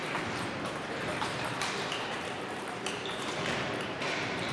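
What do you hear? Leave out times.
Table tennis balls clicking off tables and bats, many scattered hits from rallies at several tables, over a steady background of voices.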